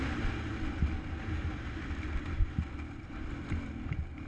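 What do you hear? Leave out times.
ATV engine running while the quad rides over a rough dirt trail, its pitch stepping up and down with the throttle, with sharp knocks from bumps.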